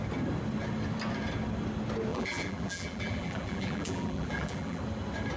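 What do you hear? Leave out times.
Resina automatic capping machine running with glass gallon jugs.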